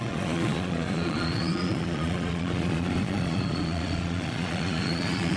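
Engines of off-road vehicles and trucks running steadily, a loud continuous rumble with a faint high whine that rises twice.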